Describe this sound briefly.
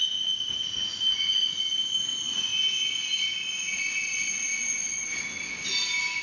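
Steel freight-car wheels rolling through a hump yard.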